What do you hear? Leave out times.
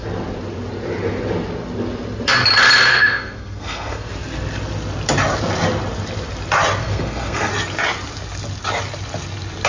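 Thick gongura chicken curry sizzling in a nonstick kadai.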